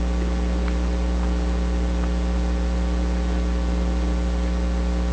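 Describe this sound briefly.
Steady electrical mains hum in the sound system, a low buzz with a faint hiss over it and no other sound.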